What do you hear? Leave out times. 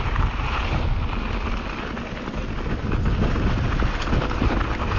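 Wind buffeting an action camera's microphone while a mountain bike rolls fast down a dirt trail, the tyres rumbling, with a few sharp clicks and rattles from the bike over bumps.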